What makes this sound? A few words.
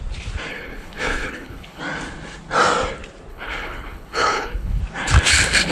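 breathing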